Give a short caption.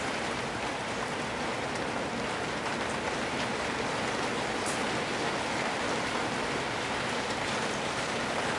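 Steady rain falling on roof tiles and a paved courtyard, with a few sharper single drops standing out now and then.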